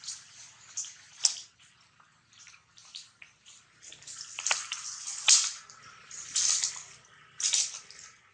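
A young monkey drinking from a plastic water bottle: irregular slurps and sloshes of water with crackles of the thin plastic, coming thicker and louder in the second half.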